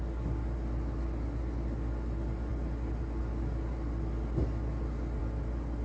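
Steady low rumble of background noise, with one faint click about four and a half seconds in.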